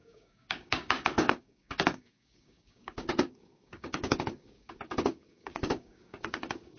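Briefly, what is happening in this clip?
Wood-carving chisel being tapped into wood with a mallet.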